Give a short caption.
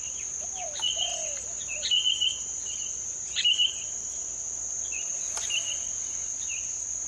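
A steady, high-pitched insect drone, typical of crickets, with small birds chirping over it; a few sharp chirps a little past the two-thirds mark are the loudest sounds.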